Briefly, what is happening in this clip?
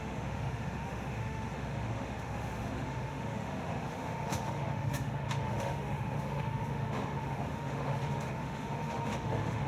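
Passenger train running at speed, heard from inside the carriage: a steady low rumble of wheels on rails with a faint steady whine above it, and a few light clicks now and then.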